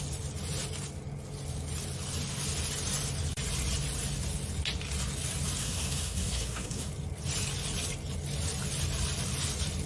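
Plastic disposable gloves crinkling and squishing as a poached chicken leg is torn from the bone and shredded by hand, over a steady low hum. One sharp click about four and a half seconds in.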